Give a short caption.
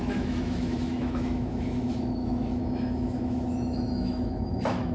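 Steady low mechanical hum over a rumble.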